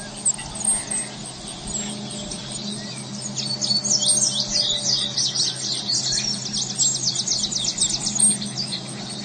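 Songbirds singing in quick runs of short high chirps, busiest in the middle, over a steady high-pitched insect trill.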